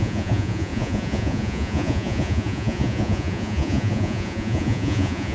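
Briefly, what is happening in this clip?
Covered goods wagons of a freight train rolling past close by: a loud, steady rumble of steel wheels on the rails.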